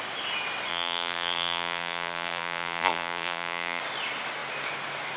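Outdoor field ambience with small birds chirping and singing in the background, and a single sharp click a little over halfway through.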